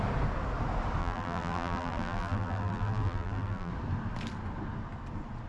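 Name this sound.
traffic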